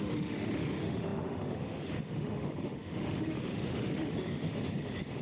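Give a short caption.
Mumbai suburban EMU local train running at speed, heard from its open doorway: a steady rumble of wheels on rail with clickety-clack from the rail joints.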